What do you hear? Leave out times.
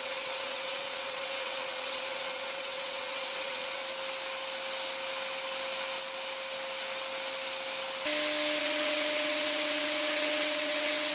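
High-speed built-in spindle of a Hwacheon SIRIUS-UL+ vertical machining center milling hardened SKD11 tool steel (HRC58) with a small ball end mill: a steady hiss of the nozzle's blast over a steady whining tone.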